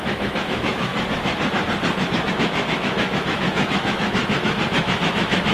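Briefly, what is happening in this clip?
Steam locomotives hauling trains of carriages: a steady stream of exhaust beats with the clatter of wheels on the rails.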